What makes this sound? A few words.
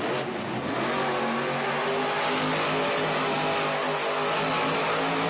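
monster truck engine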